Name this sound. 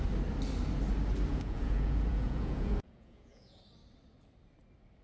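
rumble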